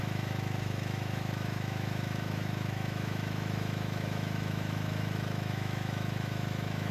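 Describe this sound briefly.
Excell HD1500 portable generator's Mitsubishi four-stroke engine running at a steady speed, producing output voltage.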